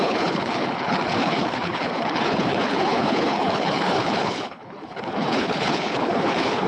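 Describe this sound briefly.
Wind buffeting the microphone of a paraglider pilot's camera in flight.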